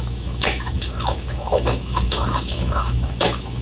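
A person chewing a mouthful of egusi soup eaten by hand, recorded close to the mouth, with several sharp mouth clicks. The loudest click comes about three and a half seconds in.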